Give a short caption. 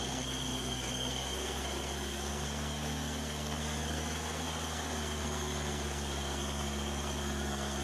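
Off-road 4x4's engine running at low revs, its pitch dipping and rising a few times.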